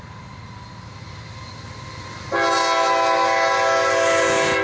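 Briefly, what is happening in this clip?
Freight locomotive horn sounding a series of long blasts.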